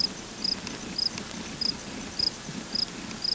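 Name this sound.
cricket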